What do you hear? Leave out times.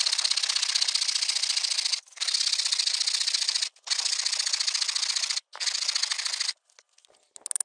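Hand saw cutting through a wooden axe-handle blank in steady back-and-forth strokes. The sawing comes in several long stretches separated by abrupt breaks.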